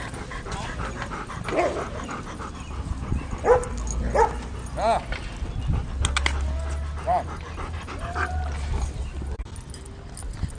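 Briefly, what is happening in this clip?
Low rumbling handling noise from a phone pressed against a Bernese mountain dog's long coat, the fur brushing over the microphone.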